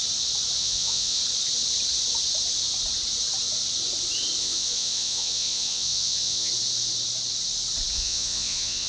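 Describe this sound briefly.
A chorus of Brood X periodical cicadas buzzing in the trees: a steady, unbroken high drone, with a few faint short chirps over it.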